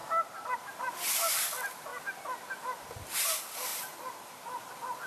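Canada geese honking, many short calls overlapping at several pitches, two or three a second. Two brief rushing noises, about a second in and again past the middle, are the loudest sounds.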